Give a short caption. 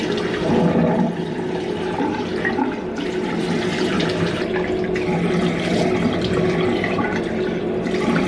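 Ventilation fan in a ship cabin's private bathroom running.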